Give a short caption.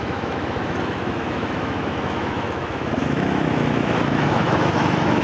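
Street traffic heard while moving slowly: motorbike engines running and passing, over a steady haze of road and wind noise.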